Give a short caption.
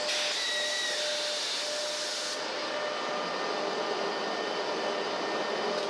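Machine-shop noise from a robot-tended CNC gear machining cell: a steady machine drone broken by several loud hissing blasts.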